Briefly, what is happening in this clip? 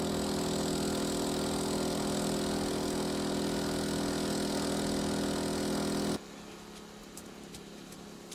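A motor running steadily at constant speed, an even drone with no change in pitch.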